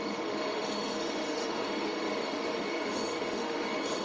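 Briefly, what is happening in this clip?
Jointer running steadily, its cutterhead taking passes on wooden boards.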